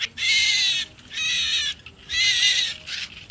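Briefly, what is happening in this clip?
A small captured bird held in the hand, squawking loudly and repeatedly.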